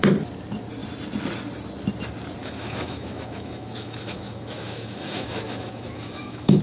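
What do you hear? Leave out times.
Rough stone blocks knocked into place on a mortar bed.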